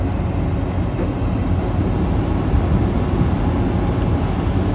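New Holland twin-rotor combine harvester's engine running steadily, a constant low mechanical drone.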